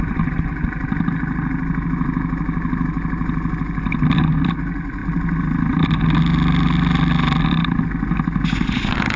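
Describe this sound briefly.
Quad bike (ATV) engine running steadily while riding across rough grass, heard on board the machine.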